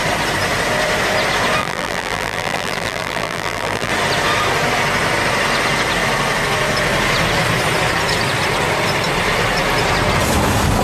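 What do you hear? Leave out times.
Large truck engine running steadily as the truck drives.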